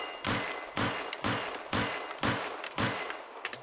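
Glock 45 MOS 9mm pistol firing a string of seven shots about half a second apart, with a faint metallic ring of steel targets being hit after the shots, then a couple of faint clicks near the end.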